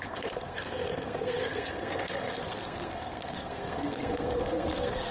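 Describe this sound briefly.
Paper application tape crackling and crinkling as it is peeled off vinyl boat-name lettering.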